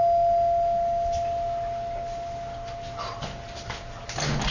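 A doorbell chime's single tone ringing out, fading slowly over about four seconds. Near the end, a short loud clatter as the front door is unlatched and pulled open.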